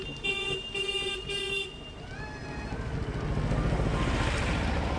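A vehicle horn beeps in quick repeated pulses for about two seconds. Then a motor vehicle's engine rumble grows louder as it comes close.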